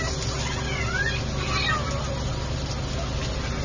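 Chicken pieces deep-frying in hot oil in a wok, a steady sizzle; the pieces are done and being lifted out with tongs.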